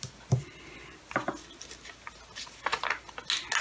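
Light clicks, ticks and paper rustles of cardstock and foam adhesive dimensionals being handled and pressed down on a cutting mat, with a quick run of sharper ticks near the end.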